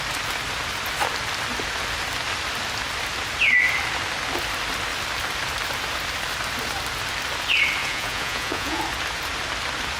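Steady soft hiss of light rain in wet forest. A short, high call that falls in pitch comes about three and a half seconds in and twice more later.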